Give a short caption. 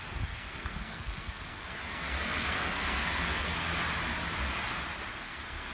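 Traffic on a snow-covered, slushy street.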